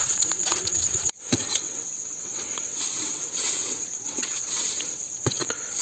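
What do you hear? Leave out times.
Insects chirping steadily in a high pitch throughout.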